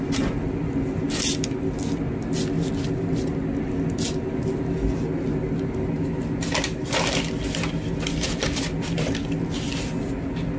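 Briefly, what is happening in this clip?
Hands rubbing an oily spice paste into whole sea bass on baking paper.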